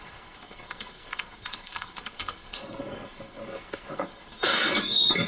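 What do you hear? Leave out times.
Computer keyboard typing and mouse clicks at a desk as CAD commands are entered, in scattered, irregular taps.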